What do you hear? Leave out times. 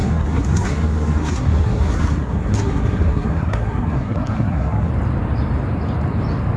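Wind buffeting a phone's microphone, heard as a steady, rough low rumble, with faint scattered clicks throughout.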